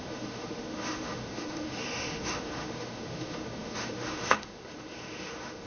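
Single-edge razor blade sawing through thick wool felt, a series of short scratchy strokes, with a sharp click about four and a half seconds in.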